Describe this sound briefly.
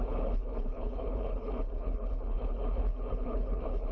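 Wind buffeting the microphone of a handlebar-mounted camera on a road bike riding at speed, mixed with tyre and road noise: a loud, steady low rumble with small irregular knocks from the road surface.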